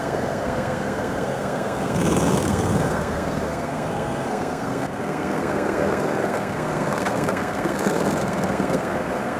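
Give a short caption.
John Deere 2038R compact tractor's three-cylinder diesel running steadily, driving a PTO-powered Baumalight 1P24 stump grinder dragged through the dirt to chew out the last roots of an ash stump below ground level.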